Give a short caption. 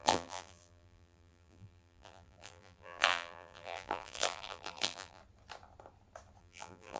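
Packaging of a phone accessory being opened by hand: crinkling and tearing, with scattered sharp clicks and taps.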